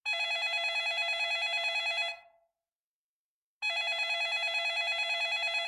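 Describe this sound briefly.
Telephone bell ringing.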